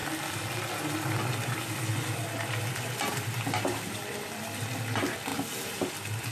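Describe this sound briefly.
Boiled bottle gourd sizzling gently in a pan with fried onion and tomato while being stirred.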